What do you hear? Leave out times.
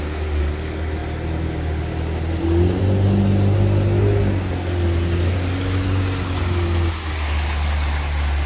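Motorboat engine running under way, its pitch dipping and rising several times as the throttle changes, over the rush of water and wind on the microphone.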